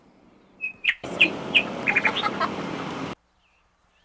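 Birds chirping: a few short chirps, then about two seconds of rapid chirping over a steady hiss that cuts off abruptly, leaving only faint chirps.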